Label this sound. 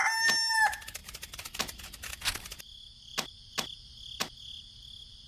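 rooster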